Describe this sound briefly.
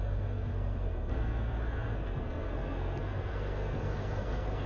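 Motorcycle engine running steadily at road speed, with wind and road noise.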